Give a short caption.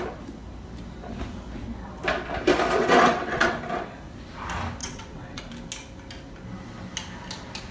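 Handling noise from a toy bow and arrow.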